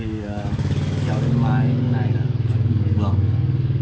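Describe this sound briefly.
Motorbike engine running steadily as it is ridden, heard from the rider's seat, with a voice talking over it at times.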